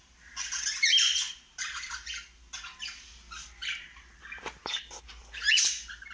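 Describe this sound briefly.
Pet cockatiel and budgerigar chirping.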